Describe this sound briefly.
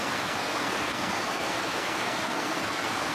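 Small creek cascade falling and splashing over rocks, a steady, even sound of running water.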